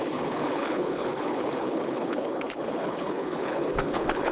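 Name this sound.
skateboard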